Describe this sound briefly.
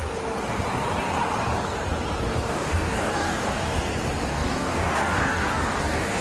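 City street traffic with cars passing close.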